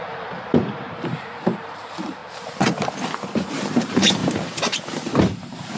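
Handling noise: a string of sharp knocks and clicks, four of them louder, as a handheld phone is moved around inside a pickup truck's cab, over a steady hiss.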